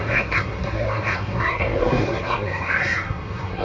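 A young child talking in a high, lively voice over the steady low rumble of a moving train carriage.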